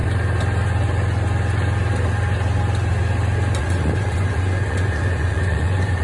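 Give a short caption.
Side-by-side utility vehicle driving along, its engine and drivetrain giving a loud, steady low drone, heard from inside the open cab.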